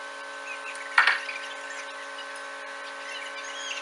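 A steady high electrical whine, with a single sharp knock about a second in from work on the railway track.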